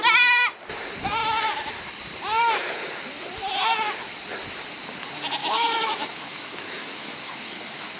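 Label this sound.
goat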